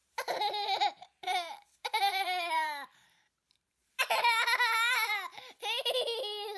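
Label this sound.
child laughter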